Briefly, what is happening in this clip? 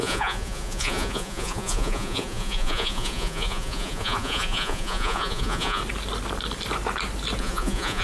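Close-miked chewing of oven-baked chicken-and-vegetable spring rolls: soft wet smacks and light crunches, no longer very crisp.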